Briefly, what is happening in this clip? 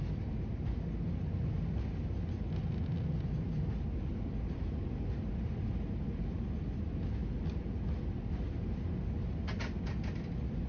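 Airbus A320-200 rolling on the runway after landing, heard from a cabin seat over the wing.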